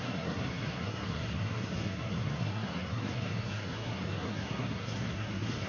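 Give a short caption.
Freight train of high-sided open wagons rolling past close by: a steady rumble of steel wheels on the rails.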